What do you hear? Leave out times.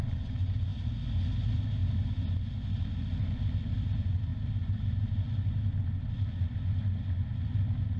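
DAR Solo ultralight trike's engine running steadily with wind rush on the wing-mounted microphone as the trike comes in to land and rolls along the runway.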